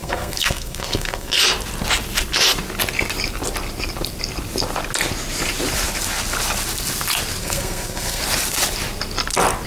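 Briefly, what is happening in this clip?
Close-miked chewing of a mouthful of meatball sandwich on a toasted roll: irregular wet smacks and soft crunches, a few of them louder.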